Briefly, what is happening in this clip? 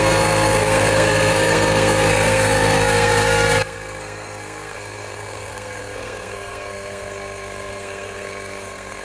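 GOOLOO GT150 portable tire inflator's compressor running steadily, pumping a low car tire up toward its 32 psi preset.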